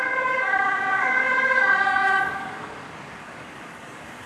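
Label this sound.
siren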